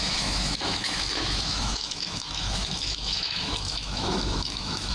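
Mullet frying in hot oil in a pan: a steady, dense crackling sizzle, with a few sharp clicks as a spatula works against the pan to lift the fish out.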